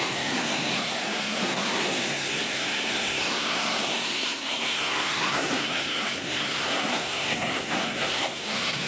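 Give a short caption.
High-pressure washer jet spraying water onto a car's body panels and windshield, a steady loud hiss with the water spattering off the metal and glass.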